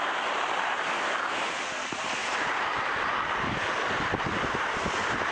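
Wind rushing across the microphone in a steady loud hiss, with low buffeting gusts for a couple of seconds around the middle.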